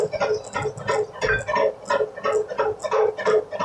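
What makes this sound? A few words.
ticking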